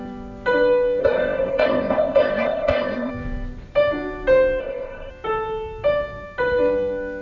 refrath, waldorfschule, aula, vorspiel - refrath, waldorfschule, aula, vorspiel 04
alljährliches klavier vorspiel der Klavierschüler in der schulaula.hier: die weihnachtslieder auswahl
soundmap nrw - weihnachts special - der ganz normale wahnsinn
social ambiences/ listen to the people - in & outdoor nearfield recordings